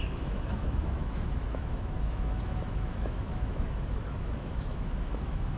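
Outdoor city ambience: a steady low rumble, with a few faint bird chirps right at the start.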